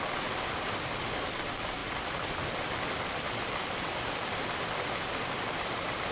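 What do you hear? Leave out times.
Rain falling: a steady hiss with scattered faint drop ticks.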